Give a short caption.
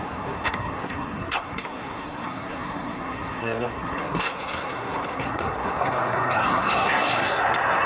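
Road traffic going by.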